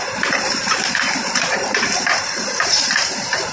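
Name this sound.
spoon in pan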